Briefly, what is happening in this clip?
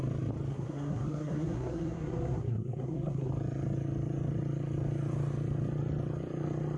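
Vehicle engine running steadily.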